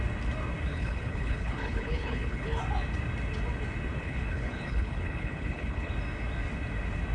Rhinstraße, Berlin, Germany - Under the pipes - a surreal soundscape as the light fades
Deutschland, 18 December, ~16:00